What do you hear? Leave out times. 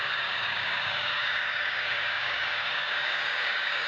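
Drill Master 4-inch angle grinder running with its disc held against the steel edge of a Schrade hatchet, a steady grinding hiss as the bevel is ground down for sharpening.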